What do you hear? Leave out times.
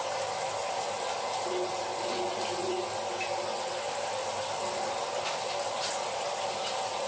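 Water running steadily from a handheld shower in a tiled shower stall.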